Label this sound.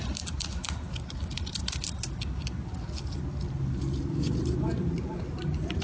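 squirrel eating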